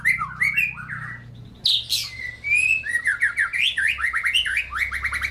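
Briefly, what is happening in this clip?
A nine-month-old white-rumped shama (murai batu) singing in a cage: phrase after phrase of rapid trills and sweeping whistled notes, with short breaks between phrases.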